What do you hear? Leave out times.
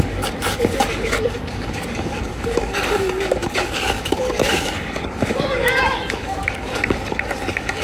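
Tennis rally on a clay court: sharp racket hits on the ball.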